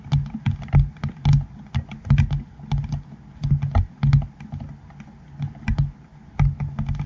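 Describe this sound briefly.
Light rain heard as raindrops striking a GoPro Hero7 camera left out in it.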